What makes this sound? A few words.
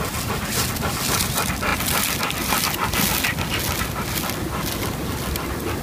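dog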